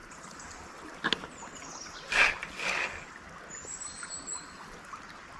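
A small trout stream running faintly and steadily, with a few short, sharp noises about one, two and two and a half seconds in, and a faint high whistle near the middle.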